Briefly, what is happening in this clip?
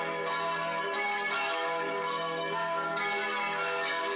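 Full peal of four heavy bronze church bells, tuned e′, gis′, h′ and cis′ and cast in 1949 by the Junker foundry of Brilon, heard up close inside the belfry. The bells swing together, their clappers striking over and over in an irregular overlapping pattern, with a loud, continuous mass of ringing tones.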